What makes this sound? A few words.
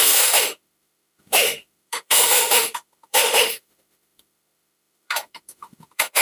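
car parts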